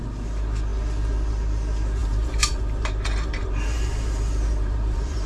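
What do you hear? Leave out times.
A steady machine hum runs throughout.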